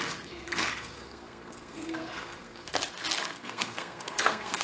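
Single-edge razor blade scraping and trimming cured fiberglass cloth and resin along the edge of a balsa-sheeted foam panel, in several short, scratchy strokes.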